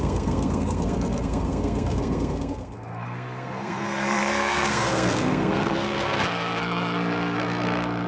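Garage 56 Chevrolet Camaro ZL1 NASCAR race car's V8 engine running hard on track. The sound changes about two and a half seconds in, swells and dips in pitch as the car passes, then the engine note drops in steps twice, once near the middle and once near the end.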